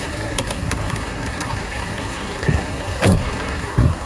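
Steady low rumble of road traffic and idling car engines, with a sharp knock about three seconds in and a dull thump a moment later.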